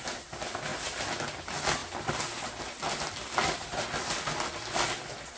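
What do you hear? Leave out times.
Zip-top plastic bag being shaken and tossed by hand with pieces of walleye and dry cornmeal-and-flour breading inside, rustling and shifting irregularly as the fish is coated.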